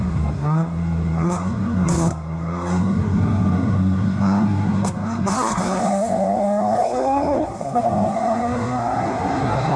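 BMW E36 Compact rally car's engine held at raised revs with blips and a few sharp cracks at the stage start, then launching about five and a half seconds in and accelerating hard away, the revs climbing, dropping at a gear change about two seconds later and climbing again.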